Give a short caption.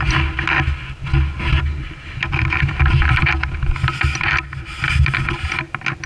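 Wind buffeting the camera's microphone in an uneven low rumble, with frequent rustles and knocks from the camera being carried and swung on a selfie stick.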